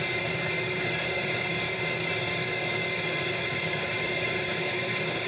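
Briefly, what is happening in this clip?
Steady engine drone with several constant hum tones over a noisy rush.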